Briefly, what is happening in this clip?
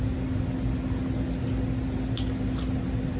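Steady low electrical hum with a low rumbling noise, over faint close-up chewing and mouth sounds.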